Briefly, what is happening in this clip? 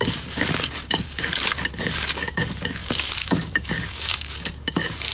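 Slime kneaded and pressed by hand: dense crackling and popping clicks, changing in texture from clip to clip.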